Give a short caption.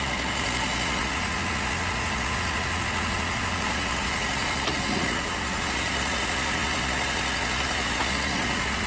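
The four-cylinder diesel engine of a 2006 Case 590 Super M backhoe running at idle.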